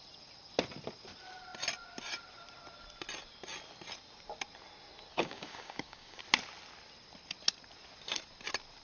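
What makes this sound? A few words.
chopping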